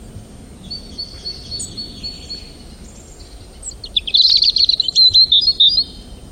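Wild birds calling: a run of high, thin repeated notes starting about a second in, then a louder burst of rapid chirps about four and a half seconds in, over faint outdoor background noise.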